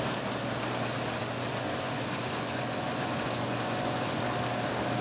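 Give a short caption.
Case IH combine harvester running while cutting soybeans, heard from inside the cab: a steady dense rushing hiss of the machine with a faint steady whine.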